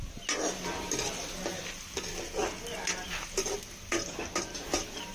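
Chopped onions sizzling in oil in a steel kadhai, with a steel spoon stirring them and scraping and knocking against the pan roughly every half second.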